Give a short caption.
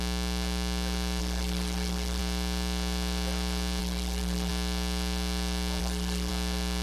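Steady 60 Hz mains hum with a dense stack of buzzing overtones, unchanging throughout: ground-loop noise induced into the recording by powering the camera from its AC adapter while recording.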